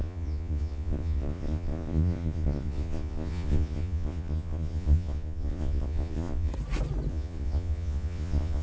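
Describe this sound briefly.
Car cabin noise while driving: a steady low rumble of engine and tyres on the road, with a few short knocks from bumps.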